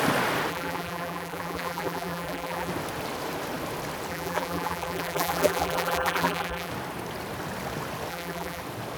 椰油村, Koto island - sound of the waves
At the beach, sound of the waves
Zoom H6 +Rode Nt4